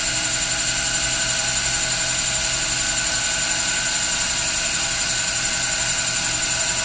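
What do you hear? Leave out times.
Small benchtop metal lathe running steadily at speed, its motor and spinning chuck giving a constant whine made of several fixed tones.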